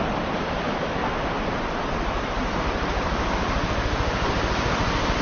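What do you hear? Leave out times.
Steady rushing of the high, fast-flowing Iguazu River running through rapids.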